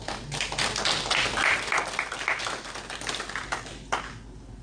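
Sharp clicks and knocks of a clip-on microphone and its belt pack being handled as they are taken off, a quick run of loud taps in the middle, then a last knock near the end.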